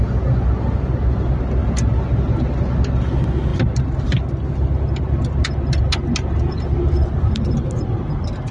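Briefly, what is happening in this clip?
Steady low rumble of a car driving at road speed, heard from inside the cabin.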